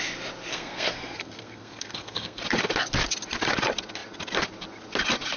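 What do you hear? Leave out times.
Pencil scratching marking lines on wood against a metal square, among scattered clicks and knocks of the wood and square being handled.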